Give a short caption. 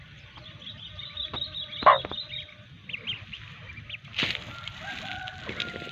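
Ducklings peeping in quick, high chirps, mixed with a mother hen's lower, drawn-out clucking calls to her brood. A few sharp knocks cut through.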